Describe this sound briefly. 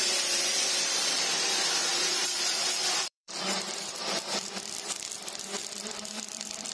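Steady workshop machine noise, a loud hiss, broken by two sudden cuts.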